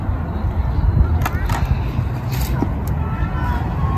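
Open-air background: a steady low rumble with faint, distant voices and a few brief rustles.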